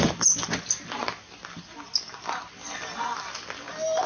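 Young macaques squealing and screeching in a scuffle, loudest in the first half-second, then fainter squeaks and short calls.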